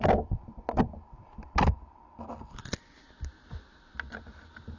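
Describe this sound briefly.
Fidget toys being handled for ASMR.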